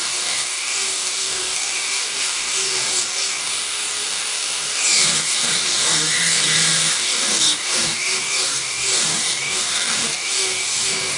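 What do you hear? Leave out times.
Wood lathe running with a turning tool cutting the spinning wood: a steady motor hum that repeatedly dips in pitch as the cut bites, over a constant rasping hiss from the cutting.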